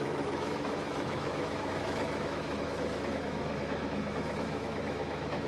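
Heavy farm-machine engine, likely a tractor's, running steadily with a low, even drone.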